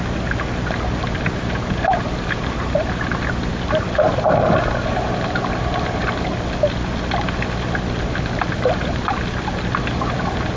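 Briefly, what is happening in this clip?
Underwater sound picked up through a submerged camera.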